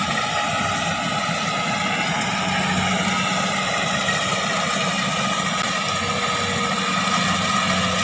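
Crawler rice combine harvester's diesel engine running steadily, a constant drone with a thin whine above it.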